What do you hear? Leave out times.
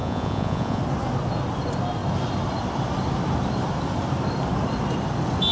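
Busy city street traffic: a steady din of motorcycle taxis and other vehicles running and idling, with people's voices in the background.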